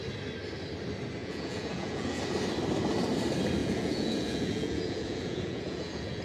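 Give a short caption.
Loaded covered hopper grain cars rolling past.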